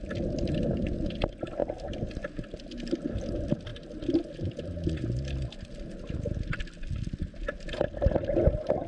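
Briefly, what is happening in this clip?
Underwater sound picked up by a submerged camera: a muffled, low rush of moving water, with frequent small clicks and crackles throughout.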